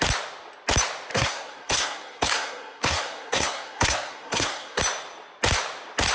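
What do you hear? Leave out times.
CZ Scorpion EVO 3 S1 9mm semi-automatic carbine firing about three dozen single shots, each a sharp crack with a short echoing tail.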